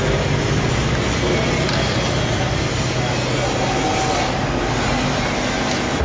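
Steady low rumble and hum of background noise, with indistinct voices.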